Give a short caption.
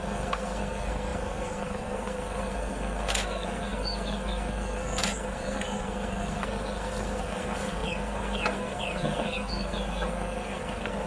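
Safari vehicle's engine idling steadily.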